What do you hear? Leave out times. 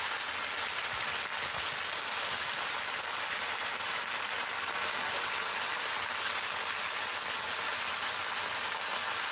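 Bacon-wrapped pork tenderloin sizzling steadily in a skillet on the stovetop, its fat frying in the pan.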